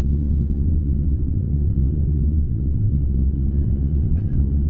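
Jet airliner cabin noise during the climb after takeoff: a steady low rumble of the engines and airflow, heard from inside the cabin at a window seat.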